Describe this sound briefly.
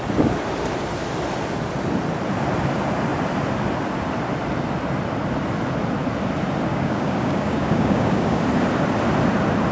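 Storm-surge waves breaking and pouring over a seawall, a steady rush of surf. A 60–70 mph gale buffets the microphone throughout.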